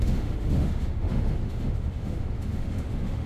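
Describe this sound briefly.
Hyundai New Super Aerocity city bus with its C6AF CNG engine running and pulling away, heard from inside the cabin.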